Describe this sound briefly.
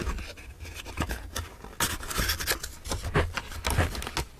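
A cardboard cologne box being opened by hand.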